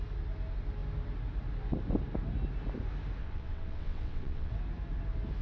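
Wind buffeting the microphone on the deck of a moving passenger ferry, over a steady low rumble from the ship under way.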